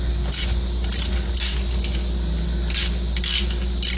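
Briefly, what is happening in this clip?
3/8-inch drive ratchet clicking in about eight short bursts as it backs out a differential drain plug.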